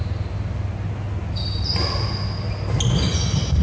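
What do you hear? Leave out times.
Court shoes squeaking on a wooden badminton court floor during a rally, over a steady low hum.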